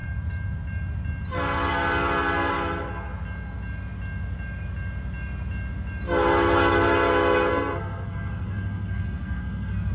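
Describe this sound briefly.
Approaching diesel freight locomotive's air horn sounding five blasts, long, long, short, long, long: the grade-crossing warning pattern. A steady low rumble of the train runs underneath.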